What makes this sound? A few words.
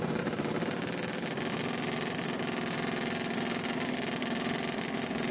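mini bike engine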